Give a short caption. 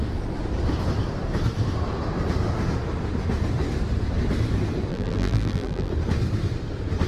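Freight cars of a long mixed freight train (tank cars, centerbeam flatcars, boxcars) rolling past close by: a steady heavy rumble with a regular clickety-clack of wheels over the rail joints.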